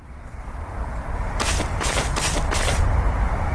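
A low rumbling ambience fades in out of silence. About one and a half seconds in come four short, crisp rustling crunches in quick succession.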